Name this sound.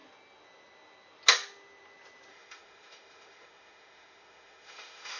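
turntable door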